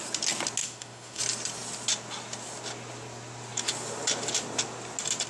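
White plastic Nano Habitat track panels clicking and clacking as their edge clips are handled and snapped together: scattered sharp clicks, with a lull in the middle.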